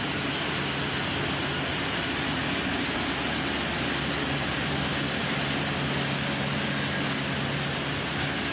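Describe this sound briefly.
Herbold HV50 plastic agglomeration line running: a loud, steady machine noise of motors and a blower, a dense even rush over a low hum.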